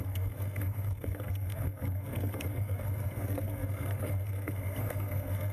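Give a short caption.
Steady low rumble of a bicycle rolling along a paved path, its road vibration carried up the seat post into a mounted camera housing, with many small knocks and rattles from bumps in the surface.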